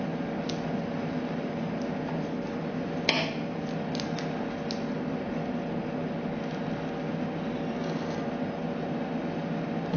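Steady hum of a rolled ice cream machine's refrigeration unit running, with a few light clicks and one sharp knock about three seconds in as a knife and avocado halves are handled on its frozen steel plate.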